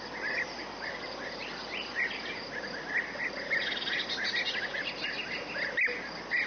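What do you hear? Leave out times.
Meadow ambience: a steady, faint high insect trill, typical of crickets or grasshoppers, with short bird chirps repeating throughout.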